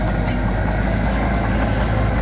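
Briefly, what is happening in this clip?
Small crawler bulldozer's diesel engine running steadily as the dozer pushes loose soil with its blade.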